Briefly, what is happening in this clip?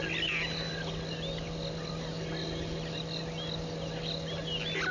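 Wild birds calling in short bursts of chirps and whistles several times, over a steady high insect-like trill and a constant low hum.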